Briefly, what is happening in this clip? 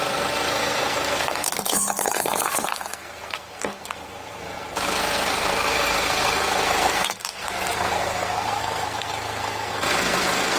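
Car engine running as the tyres roll over and crush plastic toys, with sharp cracks and snaps of breaking plastic several times.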